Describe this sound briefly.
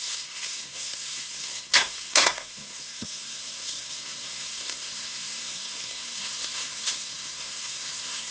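Diced cauliflower and aubergine sizzling in oil in a frying pan.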